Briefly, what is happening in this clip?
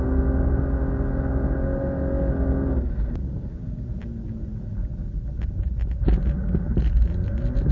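BMW E36 328i's straight-six revving hard in three pulls.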